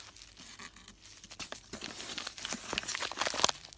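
Bubble wrap crinkling and crackling as it is handled and pulled open. The crackles come thick and fast, grow louder about two seconds in, and stop abruptly near the end.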